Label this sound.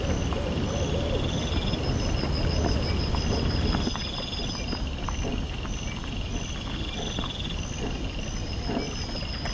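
crickets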